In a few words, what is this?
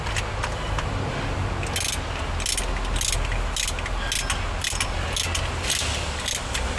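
hand tool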